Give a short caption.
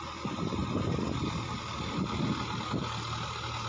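Mahindra Arjun 4WD tractor's diesel engine running under load as it drives a rotavator through a flooded, muddy paddy field, with a steady high whine throughout.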